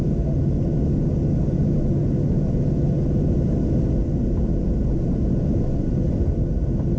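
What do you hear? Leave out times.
Cabin noise inside a Boeing 737-700 taxiing, its CFM56-7B turbofan engines running at taxi power: a steady rumbling hum with a few held tones.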